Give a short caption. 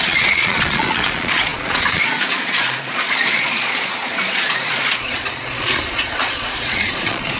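Two Porsche 917 slot cars racing lap after lap, their small electric motors whining as they come past the microphone again and again, the sound swelling and fading with each pass.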